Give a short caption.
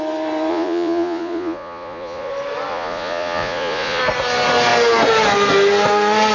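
Racing sport-motorcycle engines at high revs.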